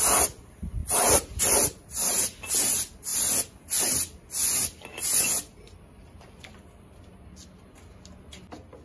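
Gravity-feed spray gun on a compressor hose spraying basecoat paint in short hissing bursts, about ten quick squirts roughly two a second, stopping about five seconds in.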